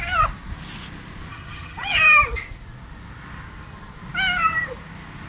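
A cat meowing three times, about two seconds apart. Each meow falls in pitch at its end, and the middle one is the loudest.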